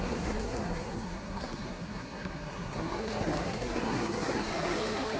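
Steady wash of sea surf at the shoreline, with wind on the microphone.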